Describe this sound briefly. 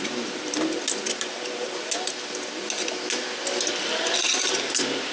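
A hand-held abrasive block rubbed along the edge of a paper dial face on a metal dial plate, trimming the paper flush to the rim.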